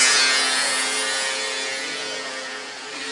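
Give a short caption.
Angle grinder running against the steel of a car body: a steady motor whine over a loud grinding hiss.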